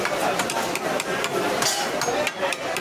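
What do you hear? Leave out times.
Carp being scaled by hand against an upright bonti blade: quick scraping strokes with many sharp clicks, over steady chatter of voices.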